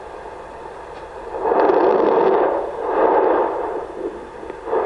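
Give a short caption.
Handheld fetal doppler's speaker giving a steady loud hiss of static as the probe is held and moved over a pregnant dog's belly in search of puppy heartbeats.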